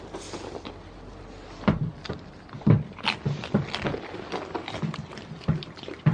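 A steady rushing hiss, then from about two seconds in an irregular run of close, short knocks and rubbing sounds, about two a second, as a goat nuzzles the phone and nibbles at fingers right at the microphone.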